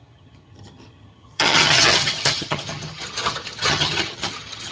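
Quarters and metal-rimmed chips clattering and clinking together inside a coin pusher machine, starting suddenly about one and a half seconds in as a rush of many sharp clinks.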